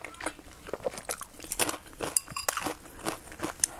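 Close-up mouth sounds of a person chewing a mouthful of rice and stir-fried vegetables, with many short, irregular wet clicks and smacks.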